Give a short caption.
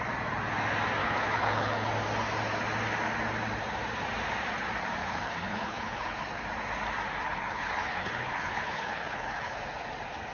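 Road traffic from a nearby road: vehicles passing, the noise swelling and fading several times over a steady low hum.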